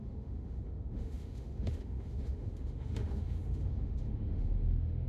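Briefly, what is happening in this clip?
Road and engine noise inside a moving car: a steady low rumble, with a few brief faint hisses.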